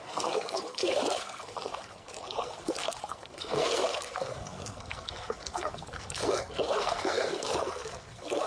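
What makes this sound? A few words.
lake waves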